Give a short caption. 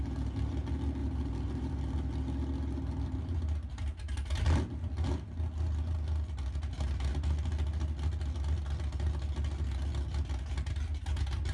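383 cubic-inch Chevy small-block V8 (bored .030 over, 11:1 compression, Demon 750 CFM carburettor) running on an engine stand through unmuffled headers.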